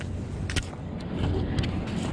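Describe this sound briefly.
Crab-pot rope being hauled hand over hand over a wooden pier railing.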